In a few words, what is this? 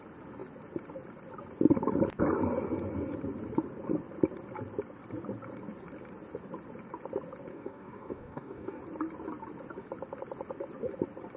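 air bubbles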